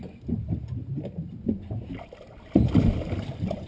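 Water sloshing against a small boat's hull, with a louder rush of noise starting a little under three seconds in.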